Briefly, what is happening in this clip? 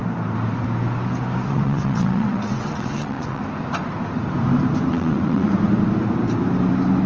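Motor vehicle engine noise.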